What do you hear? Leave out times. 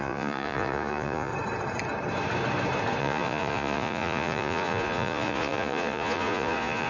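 Eckold Piccolo KF 330 Kraftformer running: its motor-driven ram makes a steady, rapid mechanical clatter.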